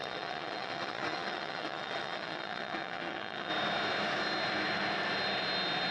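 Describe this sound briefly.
Airbus A300-600ST Beluga's twin turbofan jet engines running as the freighter taxis past: a steady rush of jet noise with a thin high whine. It grows slightly louder.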